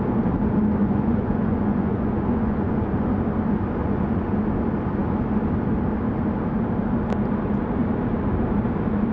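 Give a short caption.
Car driving steadily through a road tunnel, heard from inside the cabin: constant tyre and engine noise with a steady low drone.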